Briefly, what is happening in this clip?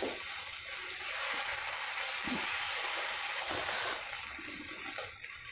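A ground masala paste frying faintly in hot oil in a pan on high flame, stirred with a spatula: a steady soft sizzle with occasional light scrapes.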